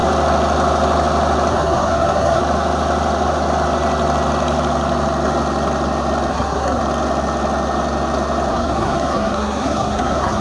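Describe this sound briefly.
M47 Patton tank's air-cooled V12 petrol engine (Continental AV-1790) running steadily, just after a cold start, out of short open exhaust stacks. It eases off slightly in loudness as it settles.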